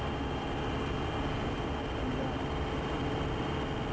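Motorhome driving on the open road, heard from inside the cab: a steady mix of engine and road noise.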